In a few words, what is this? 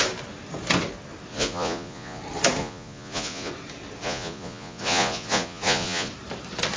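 knocks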